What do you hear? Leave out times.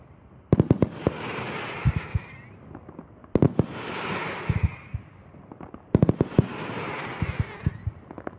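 Daytime aerial fireworks: shells bursting with sharp bangs.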